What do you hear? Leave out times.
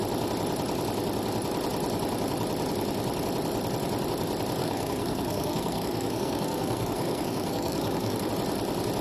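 Multi-needle embroidery machine running steadily, its needle stitching at speed in a rapid, even mechanical rhythm.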